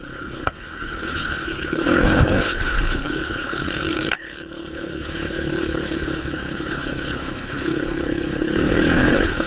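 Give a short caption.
Dirt bike engine running under way, its pitch and loudness rising and falling with the throttle, with several sharp knocks scattered through it.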